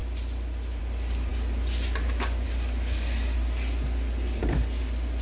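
Kitchen handling sounds from a large plastic jug of vegetable oil being poured into a nonstick frying pan: light clicks and knocks, then a louder thump about four and a half seconds in as the jug is moved away, over a steady low hum.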